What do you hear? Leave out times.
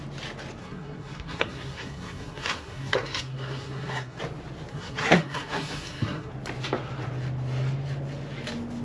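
Electric rotary polisher with a foam pad running steadily while it buffs cutting compound into a painted fibreglass engine shroud, its motor whine wavering up and down as it is pressed into the panel.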